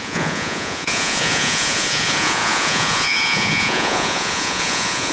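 Dredge's marine diesel engine running, heard up close in the engine room as loud, steady mechanical noise with a strong hiss. The noise jumps louder suddenly about a second in.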